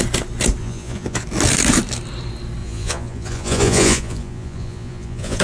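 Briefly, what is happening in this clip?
Cardboard shipping case being opened by hand: bursts of cardboard scraping and rubbing as the flaps and tape are worked open.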